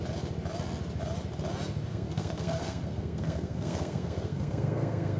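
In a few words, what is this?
ATV engine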